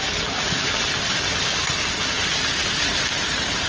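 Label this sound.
frying food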